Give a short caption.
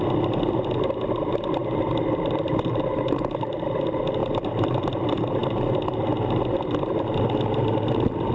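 Suzuki adventure motorcycle engine running steadily at low speed on a leaf-covered gravel road, with tyre and road noise.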